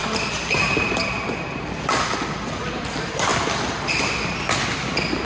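Badminton rally: a shuttlecock struck by rackets about six times, a sharp crack roughly every second and a quarter. Between hits, short shoe squeaks on the court floor.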